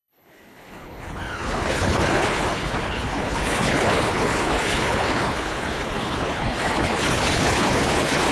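Ocean surf breaking and washing up on a beach, fading in from silence and rising and falling with each wave.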